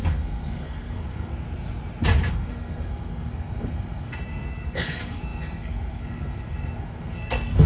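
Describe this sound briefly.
Inside a double-decker bus on the move: a steady low rumble of engine and road, with loose rattles and knocks now and then.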